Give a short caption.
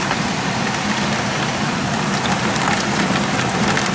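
Heavy rain falling steadily.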